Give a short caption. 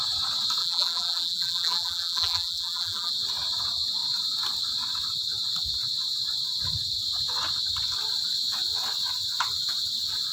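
A steady, high-pitched insect chorus that carries on unbroken, with a few faint scattered clicks.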